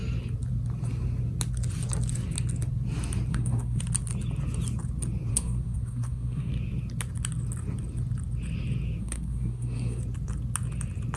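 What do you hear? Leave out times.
Quaker parrot cracking and nibbling a seed-cluster Nutri-Berry with its beak: a stream of small, sharp, irregular crunches and clicks over a low, steady hum.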